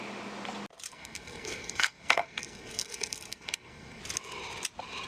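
A steady faint hum for about a second, then a series of sharp clicks and light metallic rattles as an Arduino Nano on a mini breadboard is handled and set into a helping-hands alligator clip for soldering.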